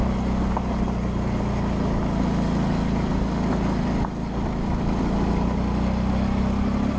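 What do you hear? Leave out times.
Suzuki V-Strom 650's V-twin engine running steadily at moderate revs while the bike rides a gravel track, its pitch drifting gently up and down with the throttle, over a steady rush of wind and tyre noise.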